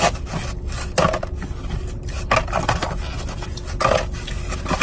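Scattered soft scrapes, rubs and light taps, a second or so apart, as a styrofoam takeout box and its packaging are handled.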